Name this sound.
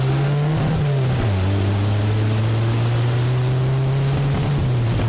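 car engine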